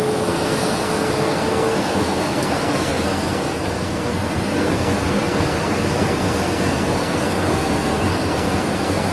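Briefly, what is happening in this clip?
Airbus A319 cabin noise on approach with flaps extended: a steady rush of engines and airflow.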